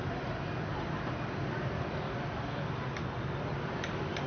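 Steady street traffic noise from a busy road, with a few sharp clicks from about three seconds in.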